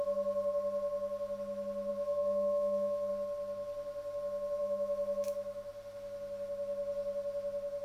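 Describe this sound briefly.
Five-metal singing bowl, 17.5 cm across, ringing with a low tone near G (about 189 Hz) and clear higher overtones, the low tone pulsing as it swells and fades.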